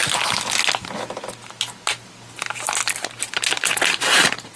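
Trading-card pack wrapper crinkling and tearing as it is handled and opened, in irregular bursts of rustling with short pauses between.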